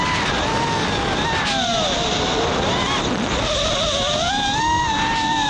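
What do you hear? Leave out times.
Whine of an FPV quadcopter's four EMAX ECOII 2306 brushless motors spinning HQProp Ethix P3 propellers, its pitch sliding up and down with the throttle over a rush of wind and prop wash.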